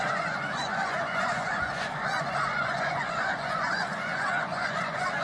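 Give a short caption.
Huge flock of snow geese honking, a dense, unbroken chorus of overlapping calls.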